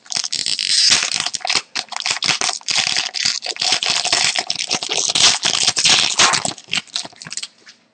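Foil trading-card pack wrapper being torn open and crinkled by hand: a dense crackling that stops about seven and a half seconds in, followed by a few faint clicks.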